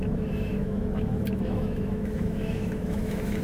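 Steady low hum of an idling car, heard from inside the cabin, with a few faint sips through a plastic straw.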